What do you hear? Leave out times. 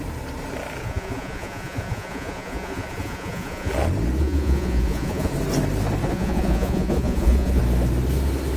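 An off-road 4x4's engine running steadily under load in low gear, heard from inside the cabin, with a few sharp knocks from the rough ground.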